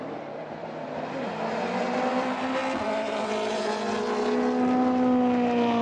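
Ford Fiesta RS WRC rally car's 1.6-litre turbocharged four-cylinder engine running hard at high revs, its note held nearly steady and getting louder as the car approaches.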